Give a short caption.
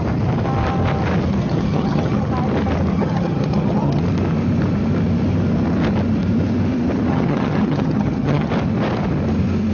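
Heavy wind rush on the microphone over a running vehicle engine whose tone rises and falls as the speed changes.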